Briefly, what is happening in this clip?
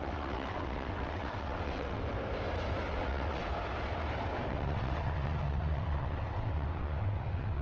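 GE GEnx-1B jet engines of an Air Canada Boeing 787-9 running as the airliner taxis and turns onto the runway.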